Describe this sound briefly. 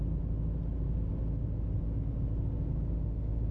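Mooney M20J's Lycoming IO-360 four-cylinder engine and propeller droning steadily in the cabin on approach to landing.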